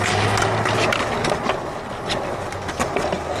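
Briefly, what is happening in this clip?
Skateboard rolling on pavement, its wheels making a steady rolling noise broken by many sharp, irregular clicks and knocks.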